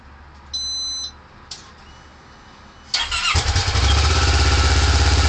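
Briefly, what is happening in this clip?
Kawasaki ER-6f's 649 cc parallel-twin engine through its standard exhaust, started from cold.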